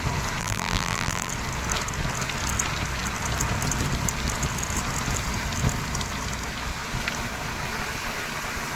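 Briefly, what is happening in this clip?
Steady road noise heard from inside a moving car: low tyre and engine rumble with wind and hiss over it.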